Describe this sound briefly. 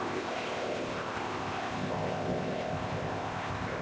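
Jet airliner engines running loud, a steady broad rushing noise.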